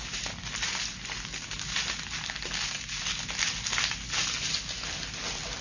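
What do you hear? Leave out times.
Cellophane and clear plastic packaging crinkling continuously as it is handled and unwrapped.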